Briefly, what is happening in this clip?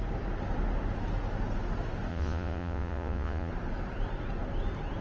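Steady city street traffic noise: a constant rumble of car engines and tyres at an intersection.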